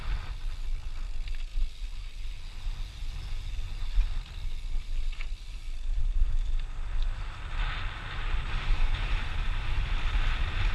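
Wind buffeting the microphone of a camera riding on a mountain bike descending a dirt trail, a constant low rumble, with tyres running over loose dirt and stones. A stronger hiss builds from about seven and a half seconds in.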